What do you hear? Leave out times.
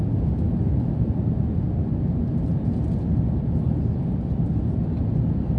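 Steady cabin roar of an Airbus A350-900 climbing out after takeoff, heard from a seat over the wing: its Rolls-Royce Trent XWB engines and the rush of air past the fuselage, an even, low rumble with no change in pitch.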